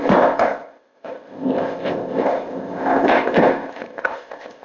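Skateboard on a carpeted floor: a hard wooden clack just after the start, then the wheels rolling. About three and a half seconds in come two sharp clacks about a third of a second apart, the tail popping and the board landing a trick.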